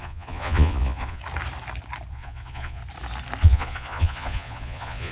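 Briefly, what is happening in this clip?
Large-breed puppy eating dry kibble off a tatami floor: a run of small crunches and clicks as it picks up and chews the pellets.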